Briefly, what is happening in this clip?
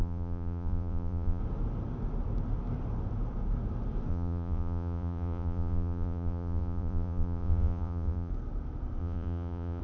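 Steady low rumble of road and engine noise heard inside a car's cabin while driving at motorway speed.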